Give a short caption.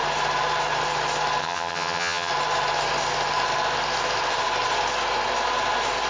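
Cine film projector running, an even mechanical whirring clatter with steady tones that holds at one level throughout.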